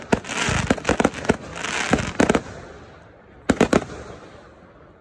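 Aerial fireworks firing and bursting: a rapid run of sharp bangs with crackling between them, a quick cluster of bangs near four seconds in, then the sound dies away.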